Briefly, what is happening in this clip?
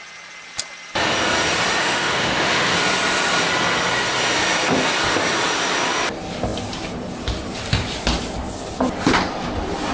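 Light cloth rubbing on a tabletop.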